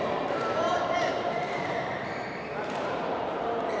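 Badminton doubles rally on an indoor court: racket hits on the shuttlecock and shoe squeaks on the court floor, with voices echoing in the large hall.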